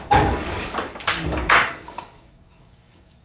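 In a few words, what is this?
electric hoist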